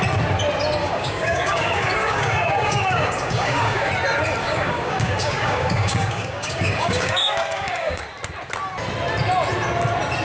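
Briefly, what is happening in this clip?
A basketball bouncing on a hardwood gym floor, with the chatter of players and spectators echoing through a large hall.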